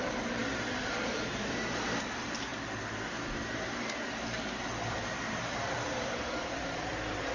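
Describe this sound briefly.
Dyson Ball Multi-Floor 2 upright vacuum running steadily over carpet, picking up leftover wood chips from a mess test, with a few sharp clicks along the way.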